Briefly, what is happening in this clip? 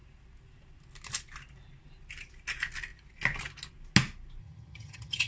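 Eggs being cracked against the rim of a plastic mixing bowl and their shells handled.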